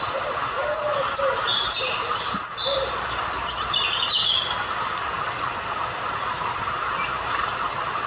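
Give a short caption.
Small birds chirping and calling, played from a woodland nature video through a tablet's speaker: faint, scattered short high chirps and trills over a steady hiss.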